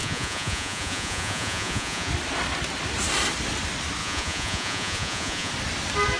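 Small unicorn-shaped fountain fireworks spraying sparks with a steady hiss over a low rumble of wind and traffic, with a brighter burst of hissing just before three and a half seconds in. A short horn toot sounds near the end.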